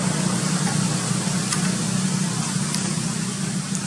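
Steady low hum with an even background hiss, broken by two short sharp clicks, one a little under two seconds in and one about three seconds in.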